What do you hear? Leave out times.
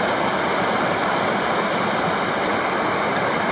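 Small mountain headwater stream rushing over boulders and little cascades.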